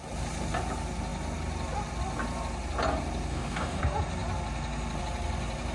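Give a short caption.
Heavy diesel dump truck running while its raised bed tips a load of soil, with a steady low engine rumble.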